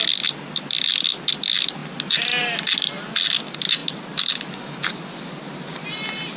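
Irregular mechanical clicking and rattling of a Shimano Ultegra XSC CI4 14000 surf spinning reel being handled as its spool is taken off, stopping a little after the middle.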